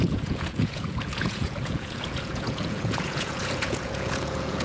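Evinrude outboard motor running at low speed, with wind buffeting the microphone and water lapping. About two seconds in the gusts ease and a steady engine hum carries on.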